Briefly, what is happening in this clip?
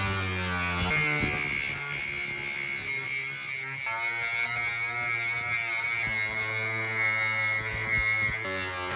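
Angle grinder with a cutting disc cutting through steel sheet: a steady high whine with the hiss of the disc on metal.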